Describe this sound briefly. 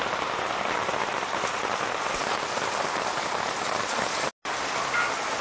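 Heavy rain falling steadily on waterlogged ground and palm foliage, a constant even downpour.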